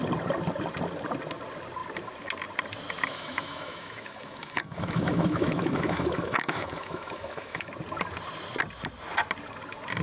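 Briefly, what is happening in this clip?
Underwater ambience heard through a camera housing.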